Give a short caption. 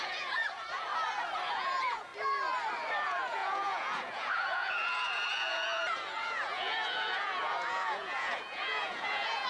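Football spectators shouting and cheering, many voices overlapping.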